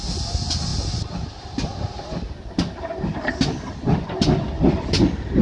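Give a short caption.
Steam tank locomotive moving slowly past at close range.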